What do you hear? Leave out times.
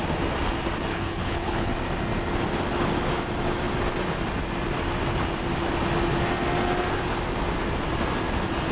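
Yamaha YZF-R6 600cc inline-four engine running at high revs at freeway speed, its pitch nearly steady with small shifts as the throttle changes, under heavy wind rush on the microphone.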